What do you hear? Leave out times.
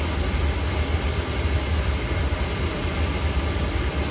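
Boeing 777 taxiing with its jet engines at idle, heard from inside the aircraft: a steady low rumble with a faint, even whine.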